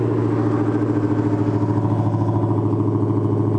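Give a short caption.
Dodge Challenger SRT Hellcat's supercharged 6.2-litre Hemi V8 idling steadily, heard at the exhaust tip through the stock exhaust with its mid-mufflers still in place.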